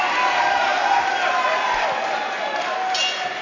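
Fight crowd chatter: many overlapping voices talking and calling out at once, with no single voice standing out, easing off slightly near the end.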